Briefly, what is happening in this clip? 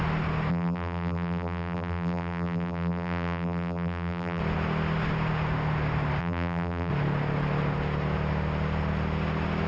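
A vehicle's engine running at a steady cruising speed under a constant rush of tyre and road noise.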